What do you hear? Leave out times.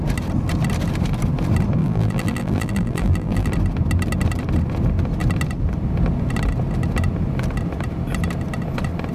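Car driving along a city street, heard from inside the cabin: a steady low rumble of engine and tyres on the road.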